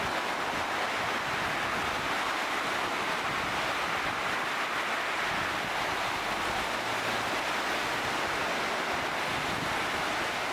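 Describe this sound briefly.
Flood-swollen stream after a night thunderstorm: muddy floodwater rushing and churning through standing waves and rapids in a loud, steady torrent.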